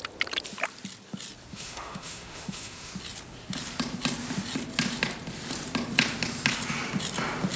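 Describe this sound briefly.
Wet clay squelching and smacking in quick, irregular small clicks as it is worked by hand.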